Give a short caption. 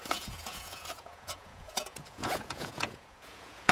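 Handling noises: a run of sharp clicks, knocks and rustling.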